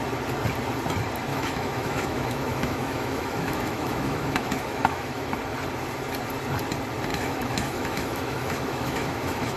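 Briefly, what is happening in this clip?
Spatula stirring and scraping ground beef and sloppy joe sauce in a skillet, with scattered taps of the spatula on the pan, over a steady background noise.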